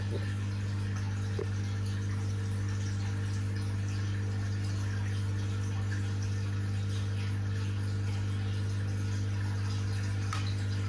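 Aquarium equipment humming steadily under light trickling and splashing water at the tank's surface. Three brief clicks: one right at the start, one about one and a half seconds in, one near the end.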